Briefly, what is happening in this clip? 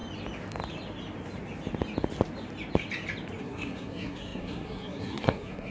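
A brooder full of five-week-old chicks peeping and chirping without pause, with bursts of wing flapping.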